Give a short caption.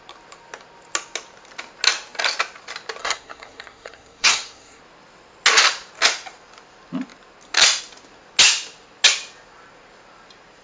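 Hard plastic parts of a 3D-printed blaster knocking and clacking together as the body sections are wiggled and pushed into place.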